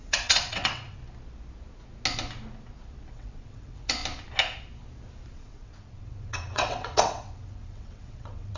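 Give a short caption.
Socket ratchet wrench clicking in short, irregular runs as it is swung back and forth on the cylinder head nuts.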